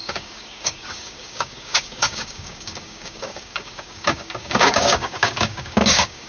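Plastic steering column cover being worked loose and handled: scattered sharp clicks and knocks, then a busier run of plastic clattering and rattling about four and a half seconds in, lasting a second or so.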